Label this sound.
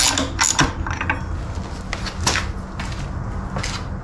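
ratchet wrench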